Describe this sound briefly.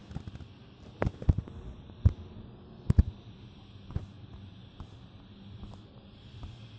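Irregular light taps and clicks of fingers on a phone touchscreen, picked up by the phone's own microphone while chords are picked in a guitar app.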